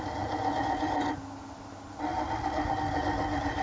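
Hand file held against a steel bolt spinning in a wood lathe, a steady ringing, whining scrape. It breaks off for almost a second just after the first second, then starts again at the same pitch: two passes of the file.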